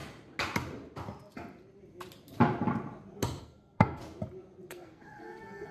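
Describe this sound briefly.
Butcher's knife chopping beef on a wooden log block: a series of sharp, irregular chops.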